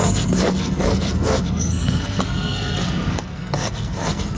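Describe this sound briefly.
Flat metal file rasped rapidly back and forth over the rubber of a burst inner tube, roughening the area around the tear to prepare it for patching. The strokes keep up with only brief pauses.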